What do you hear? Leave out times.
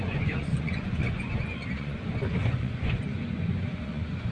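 Steady low rumble of road and engine noise inside a moving van's cabin.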